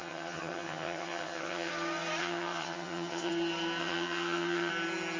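Radio-controlled model speedboats running flat out, their small two-stroke engines whining at high revs, several pitches at once, growing louder as the boats come closer.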